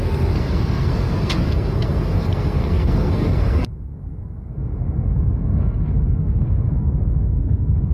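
Steady low rumble of an airliner cabin in flight, engine and air noise heard from a passenger seat. About three and a half seconds in it turns abruptly duller and a little quieter, then carries on steady.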